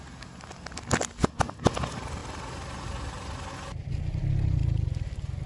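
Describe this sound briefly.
A car tyre rolling over and crushing small objects: a crisp packet, a pile of coins and plastic paint pots, giving sharp crackles, crunches and clinks in several bursts.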